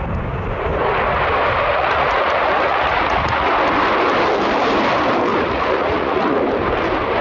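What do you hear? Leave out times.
Jet noise from an F/A-18C Hornet's twin General Electric F404 afterburning turbofans as the fighter manoeuvres overhead.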